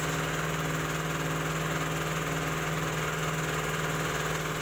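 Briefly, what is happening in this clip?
Vertical pellet mill with a 4 mm die running steadily, pressing feed into pellets; the machine's drive makes an even, unchanging drone with fixed tones.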